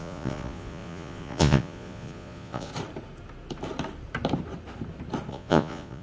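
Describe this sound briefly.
Scattered clicks and knocks of power plugs and cables being handled and pushed into a power strip.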